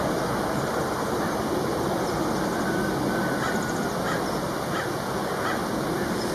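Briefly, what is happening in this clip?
Steady rushing wind noise on the microphone, with a few faint, short bird calls over it.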